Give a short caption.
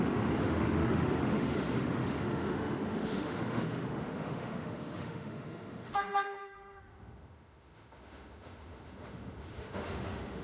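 R32 subway train running on the rails.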